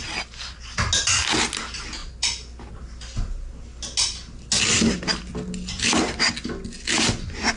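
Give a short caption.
Kitchen knife cutting vegetables on a plastic cutting board.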